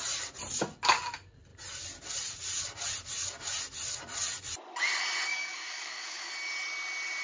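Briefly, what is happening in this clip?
A short hiss of aerosol spray adhesive.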